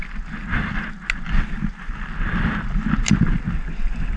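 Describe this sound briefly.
Baitcasting reel being worked by hand: a whir from the spool and gears.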